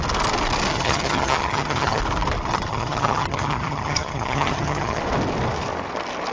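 Loud wind buffeting a small action camera's microphone, mixed with the rumble of drift trikes' hard PVC-sleeved rear wheels rolling over paving stones.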